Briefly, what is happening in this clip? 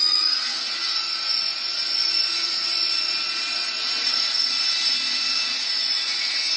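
Circular saw running steadily, plunge-cutting a plywood boat panel with the blade set just below the surface, a loud, steady high-pitched whine throughout.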